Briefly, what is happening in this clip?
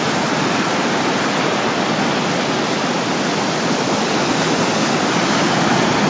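Steady rushing hiss of ocean surf breaking along the shore.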